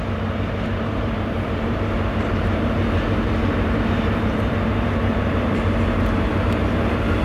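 Diesel engines of an approaching multiple-unit passenger train and a Class 56 freight locomotive hauling wagons alongside it: a steady low engine drone with a held hum, slowly growing louder.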